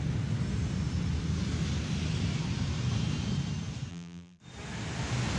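Steady outdoor street noise, mostly a low rumble of traffic and wind. It drops out for a moment about four and a half seconds in, then resumes.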